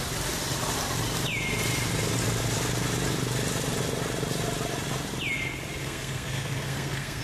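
Outdoor forest ambience with a low steady hum. A short high call that slides down and then holds comes twice, about four seconds apart.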